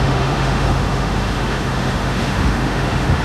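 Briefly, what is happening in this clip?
Long Island Rail Road passenger train passing: the steady rumble of wheels on rails.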